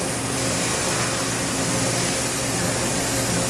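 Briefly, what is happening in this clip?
OKK HM100S CNC horizontal machining center running inside its enclosure.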